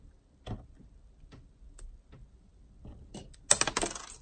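Small LEGO minifigure parts clicking faintly as they are handled and pressed together, a few scattered ticks, then a louder brief clatter near the end.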